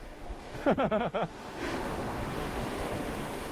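Ocean surf breaking on the beach, with wind on the microphone; a wave breaks about two seconds in and its wash fills the rest. A brief voice is heard about a second in.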